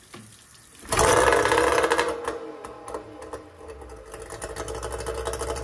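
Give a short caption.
Yamaha 30D three-cylinder two-stroke outboard started by hand.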